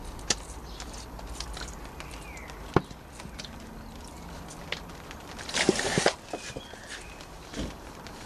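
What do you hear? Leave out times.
Water sprinkling from an upturned plastic bottle fitted with a screw-on watering rose onto compost in small seed pots, with scattered light plastic clicks.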